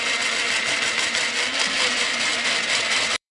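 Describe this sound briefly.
Countertop blender pureeing peas, its motor running steadily with a faint high whine over the churning.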